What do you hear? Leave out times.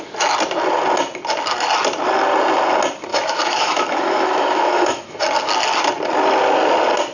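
Rotary telephone dial of a Western Electric 554 wall phone being wound and released digit after digit, its pulses clicking and rasping on the line as heard through an amplified line pickup.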